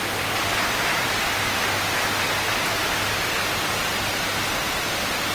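Steady hiss with a low hum beneath it: background room and recording noise, with no distinct events.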